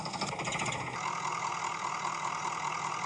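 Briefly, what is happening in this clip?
Diesel engine running with a steady, rhythmic knocking chug that shifts in tone a few times.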